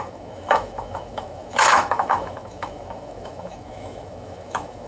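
Hard plastic clicks and taps from fingers pressing and handling the ball body of a Spin Master BB-8 toy: a few single clicks, a louder quick cluster of clatter about one and a half seconds in, and one more click near the end.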